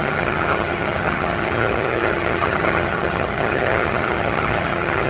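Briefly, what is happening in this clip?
Outboard motor of an inflatable boat running at a steady speed, a constant hum with water rushing along the hull.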